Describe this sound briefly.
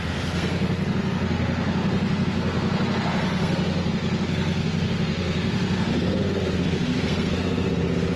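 Yamaha MT-07's parallel-twin engine heard from the rider's seat.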